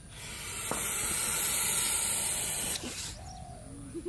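Indian rock python hissing: one long, loud hiss of about three seconds that starts just under half a second in and stops sharply. It is the defensive hiss of an angry snake, a sound that can be mistaken for a Russell's viper's.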